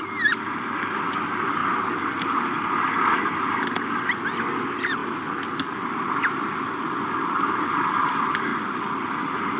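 Peregrine falcon chicks giving a few short begging calls that fall in pitch while being fed, over a steady background rumble and hiss.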